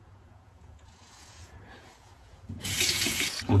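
A water tap runs briefly for about a second near the end, rinsing the safety razor's blade under the stream; before that there is only faint sound.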